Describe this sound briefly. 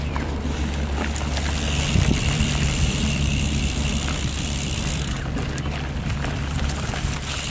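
Mountain bike riding along a dirt trail: tyre noise on dirt with scattered sharp clicks and rattles.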